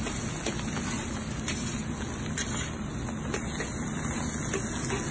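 Diced pork and scrambled egg sizzling in a large steel wok over a burner, with the steady rush of the flame underneath. A metal spatula scrapes the pan and clicks against it several times as the egg is folded into the meat.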